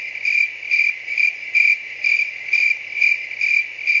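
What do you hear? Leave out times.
Cricket chirping.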